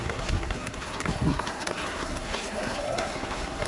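Footfalls of many runners on an asphalt road, a scattered patter of short steps heard from within the pack, with faint voices behind.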